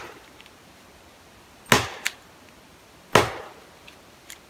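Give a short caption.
An axe chopping into a fallen log.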